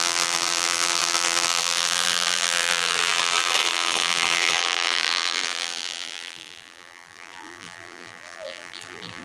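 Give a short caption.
Angle grinder with a sanding disc grinding a steel knife blade: a steady motor whine over a harsh grinding hiss.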